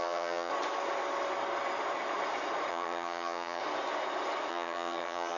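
TV-4 "Shkolnik" school lathe running steadily, its motor and gearing humming with a steady whine, while a drill held in the tailstock bores into the spinning steel workpiece.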